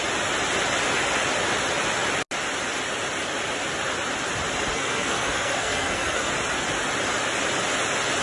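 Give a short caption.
Heavy rain pouring onto trees, leaves and grass.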